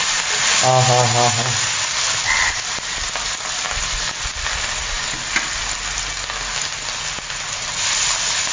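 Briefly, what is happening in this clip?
Masala-marinated fish steaks shallow-frying in hot oil on an iron tawa.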